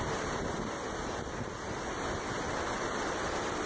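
Steady rushing wash of a large ship's churning wake, heard from high on the stern, with wind on the microphone.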